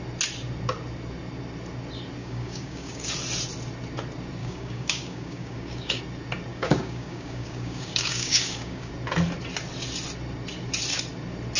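Hands peeling and tearing the outer layers off spring onion stalks: scattered short, crisp tearing and rustling sounds with light clicks, over a faint low hum.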